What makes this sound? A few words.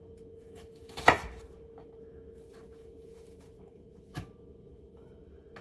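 knife chopping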